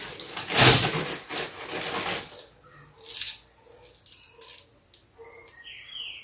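Rustling handling noise for about two seconds, loudest about a second in, followed by a few light clicks and a brief high squeak near the end.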